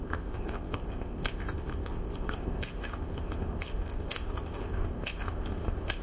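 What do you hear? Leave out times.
Close-miked chewing and biting of spicy braised food, with many short wet clicks and smacks throughout, over a steady low hum.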